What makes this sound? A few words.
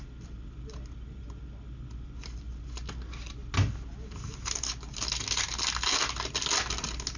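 pack wrapper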